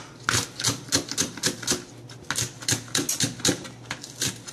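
Kitchen knife chopping a green onion into small rounds: quick, sharp knife strikes about four a second, with a brief pause about two seconds in.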